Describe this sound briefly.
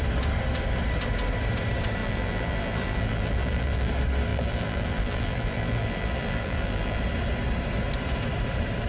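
Steady low rumble of a vehicle driving slowly on a dirt road, heard from inside the cab: engine and tyre noise over the rough track.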